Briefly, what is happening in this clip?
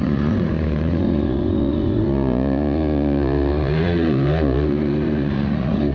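Honda CRF250R motocross bike's four-stroke single-cylinder engine being ridden hard, its pitch rising and falling over and over as the rider opens and closes the throttle and shifts through the gears.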